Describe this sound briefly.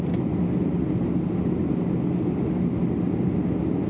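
Steady cabin noise inside an Airbus A319 airliner on approach, seated over the wing: its CFM56-5B engines and the rushing airflow make a constant loud rumble with a low steady hum running through it.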